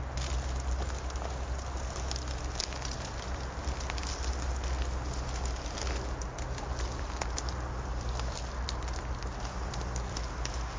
cracking brush action, Polesie, Łódź, Poland - cracking brush action, Polesie, ?ód?, Poland
the sound of walking through dead brush made during a sound workshop in Lodz organized by the Museum Sztuki.
4 April